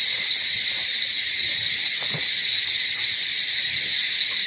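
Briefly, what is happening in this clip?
Steady, unbroken high-pitched drone of an insect chorus, with a couple of faint ticks.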